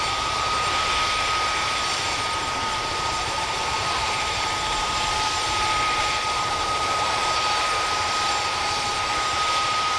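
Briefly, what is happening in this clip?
Boeing CH-47F Chinook's Honeywell T55 turboshaft engines running on the ground: a steady high turbine whine over a broad rushing noise.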